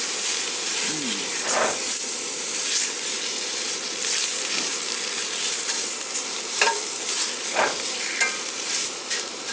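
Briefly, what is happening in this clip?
Small wood fire crackling in a folding metal fire grill: a steady hiss broken by scattered sharp snaps and pops.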